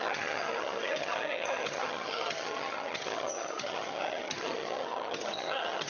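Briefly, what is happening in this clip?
Live basketball game in a large gym: a basketball bouncing repeatedly on the hardwood court as it is dribbled, with players and spectators calling out throughout.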